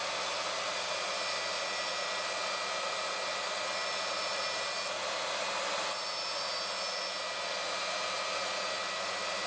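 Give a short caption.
Valve grinding machine running, its wheel grinding the face of a Chrysler 440 valve turning in the chuck: a steady machine hum, with a thin high whine that comes and goes in long stretches.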